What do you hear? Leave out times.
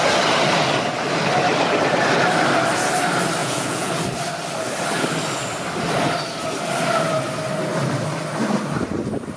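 JR West 221 series electric train approaching and running past close by, its wheels rumbling and clattering over the rails.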